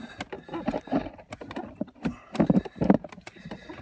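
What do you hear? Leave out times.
Irregular clicks, knocks and clunks of hand work on a C6 Corvette clutch pedal: the pedal is pushed up against its stop while needle-nose pliers and the new assist return spring's clip scrape and tap on the pedal bracket. The camera mount is jostled and bumped in between.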